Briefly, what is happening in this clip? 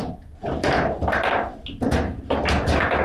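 Foosball table in play: a rapid run of sharp knocks and clacks as the ball is struck by the rod-mounted players and bounces off the table walls.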